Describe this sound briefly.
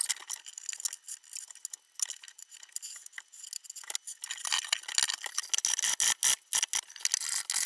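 Hand plane shaving the edge of a small wooden cabinet door.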